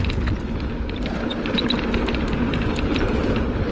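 Mountain bike coasting along a packed-dirt singletrack: a steady rolling noise from the tyres on the trail, with a few small clicks.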